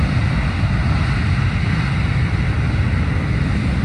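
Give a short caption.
Rocket engine firing on a horizontal test stand: a loud, steady, deep rushing noise that holds without a break.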